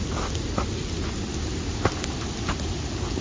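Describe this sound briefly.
Falling snow ticking and pattering irregularly on the phone and clothing, over a low steady rumble.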